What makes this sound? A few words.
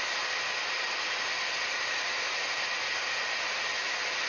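electric motor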